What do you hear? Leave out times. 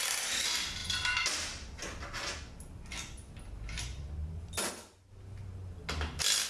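DeWalt cordless impact gun rattling out the bell housing bolts of a ZF5HP24 automatic transmission, in short repeated bursts with brief pauses between bolts.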